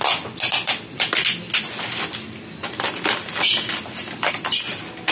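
Clear plastic parcel wrapping crinkling and crackling in irregular short bursts as it is handled while the wrapped fruit basket is finished off.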